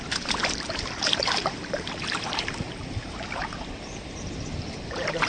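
Shallow river water lapping and splashing lightly around a wading person's legs, with small scattered splashes that grow a little more frequent near the end.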